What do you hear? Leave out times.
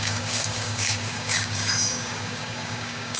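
Fillet knife cutting yellowtail snapper on a wooden board: scattered sharp clicks and short scrapes as the blade works through the fish and taps the board, over a steady low hum. A few short high chirps come and go.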